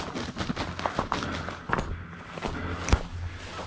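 Footsteps through grass and dry leaf litter, with irregular rustling and crackling, and one sharp snap a little over three seconds in.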